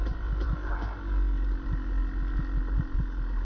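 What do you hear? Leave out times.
Dirt bike engine revving up and down again and again under throttle as it is ridden along a rough trail, with clatter and knocks from the bike working over the ground and a steady low rumble.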